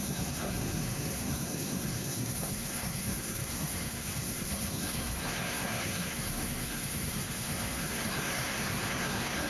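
Air-powered vacuum coolant exchanger running steadily with a constant rushing hiss, as it draws the old coolant out of the engine's cooling system under vacuum.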